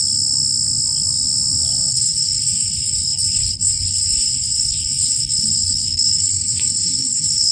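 Steady high-pitched chorus of insects shrilling without a break, over a low rumble, with a single sharp click near the end.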